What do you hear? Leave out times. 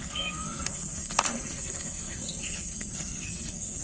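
Outdoor ambience with birds chirping now and then over a steady high hiss. A few sharp taps or clicks stand out.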